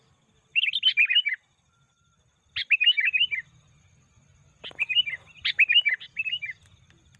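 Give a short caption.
Sooty-headed bulbul calling in short bursts of quick, chattering notes.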